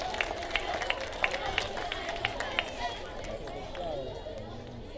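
Audience clapping dying away, the scattered claps thinning out about halfway through, over a steady murmur of crowd chatter.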